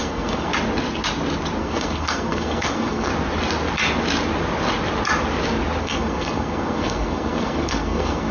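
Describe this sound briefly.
Someone chewing a crisp Thai ambarella fruit dipped in chili salt.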